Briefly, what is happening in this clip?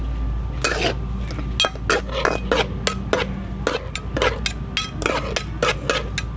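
Metal spatula scraping and clinking against a metal wok in quick, irregular strokes while stirring onions and chilies in sauce.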